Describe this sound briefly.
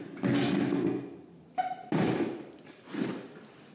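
Water sloshing and splashing in irregular strokes, with a few knocks: a sponge being rinsed in a bucket of clean water.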